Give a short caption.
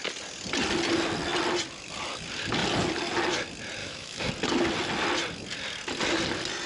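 Bicycle rolling over hard-packed dirt trail and jumps: steady tyre and frame rattle noise.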